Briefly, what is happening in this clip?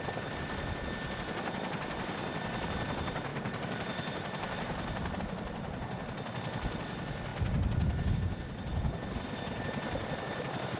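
Tandem-rotor CH-47 Chinook helicopters running: continuous rotor blade chop with a steady high whine from the turboshaft engines.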